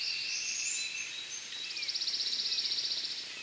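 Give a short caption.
Birds and insects calling in the surrounding woods.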